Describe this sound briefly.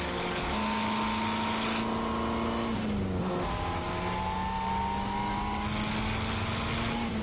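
1933 Bugatti Type 55's supercharged straight-eight engine pulling hard.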